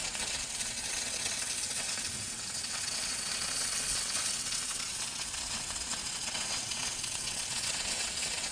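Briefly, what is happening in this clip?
Simulated MIG welding arc from a Soldamatic augmented-reality welding trainer: a steady, crackling sizzle held evenly while the torch travels along the joint.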